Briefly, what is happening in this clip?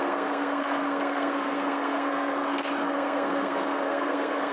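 A steady mechanical hum.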